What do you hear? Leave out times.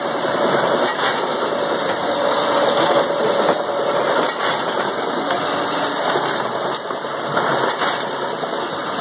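Eppler tri-spindle paper core cutter running automatically, a steady machine noise with frequent short clacks and clatter as paper tubes are cut into cores.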